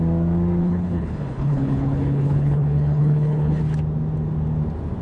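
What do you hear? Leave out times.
A tuned BMW 1M's twin-turbo straight-six (Devotec, 477 hp, uprated turbos) pulls hard on track and is heard from inside the cabin. Its pitch rises again and again under acceleration and drops at each gear change or lift for a corner.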